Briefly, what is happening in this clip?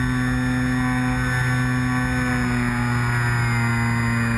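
Brushless electric motor and propeller of a Parkzone Radian Pro RC glider running at a steady speed, heard from a camera mounted on the plane.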